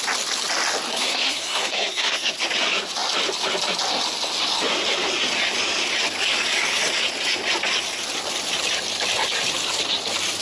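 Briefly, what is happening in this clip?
Water spraying and splashing over a car's engine bay as cleaning chemicals are rinsed off, an uneven spattering hiss that rises and falls as the spray moves.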